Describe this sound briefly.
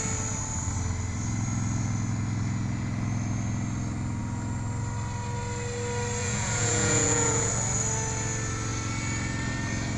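Align T-Rex 500 electric RC helicopter in flight: a steady whine from its brushless motor and drive gears with rotor-blade noise.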